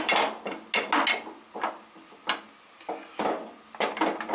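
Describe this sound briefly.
Steel implement linkage parts clanking and clinking as a long rod is worked into its bracket by hand, in many irregular knocks.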